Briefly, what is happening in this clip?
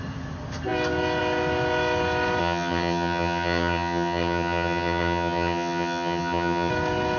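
Locomotive horn sounding on board a moving train: one short blast.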